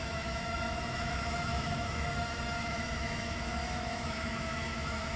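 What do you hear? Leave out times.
Realacc RX130 micro quadcopter's 1306 brushless motors and three-blade 3-inch props whining steadily in a hover, the pitch wavering a little.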